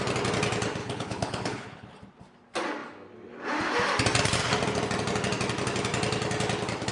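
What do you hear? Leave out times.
Kohler Command 22.5 hp V-twin engine on a garden tractor running rough.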